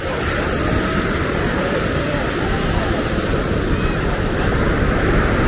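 Steady rush of ocean surf with wind buffeting the microphone, and faint voices of passers-by.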